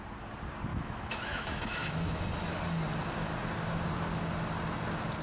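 A 2008 Chevrolet Silverado's engine is remote-started: the starter cranks briefly about a second in, then the engine catches and settles into a steady idle.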